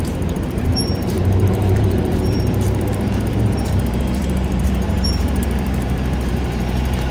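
Steady low rumble of city traffic, with buses idling at the curb, and a few faint clicks and short high tones.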